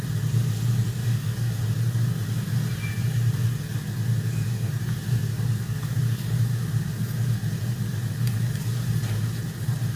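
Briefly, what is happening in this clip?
A steady low rumble dominates throughout, with a few faint clicks from a phone in a clear plastic case being handled.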